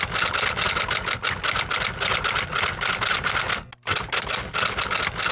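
Typewriter keystrokes in a quick, even run of several clicks a second, with a short break about four seconds in.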